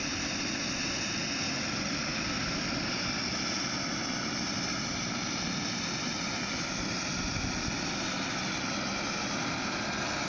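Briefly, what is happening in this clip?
Small gas turbine of a large radio-controlled scale helicopter running after ignition.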